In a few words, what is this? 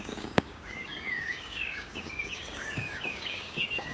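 birds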